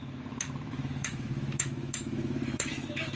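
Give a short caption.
Hand file scraping along the edge of a rusted steel dao blade in quick repeated strokes, sharpening a blunt cutter knife.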